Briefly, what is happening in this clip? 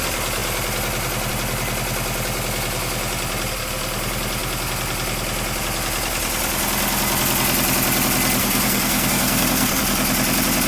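2.2-litre Ford Pinto SOHC four-cylinder engine on a test stand, breathing through twin 45 mm Dellorto DHLA carburettors, running at idle.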